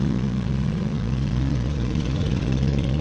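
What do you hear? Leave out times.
Petrol walk-behind lawn mower engine running steadily, its pitch shifting slightly now and then.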